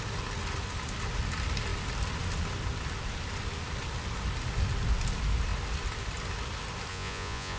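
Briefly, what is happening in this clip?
Steady rain falling and pattering on surfaces.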